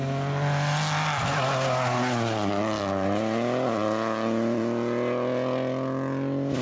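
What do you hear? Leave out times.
Rally cars at speed on a tarmac stage, engines revving hard and falling away again and again as they shift gear, brake and power out of corners, with tyre noise on loose grit. Several passes follow one another with abrupt changes between them.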